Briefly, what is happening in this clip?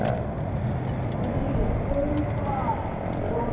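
Indistinct talking over a steady low rumble of motorcycle engines and wind, with scattered clicks.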